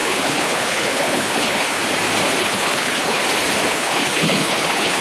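Floodwater after heavy rain rushing steadily.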